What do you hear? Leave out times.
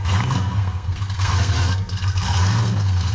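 Olds 350 V8 in a 1968 Oldsmobile Cutlass running just after a cold start, exhaust through long-tube headers and 2.5-inch Pypes Street Pro mufflers. It has a loud, steady, pulsing idle.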